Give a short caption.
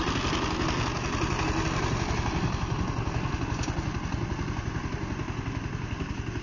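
Two-wheel power tiller's single-cylinder diesel engine running steadily under load as it tills dry soil, a rapid even thudding pulse that gradually grows fainter.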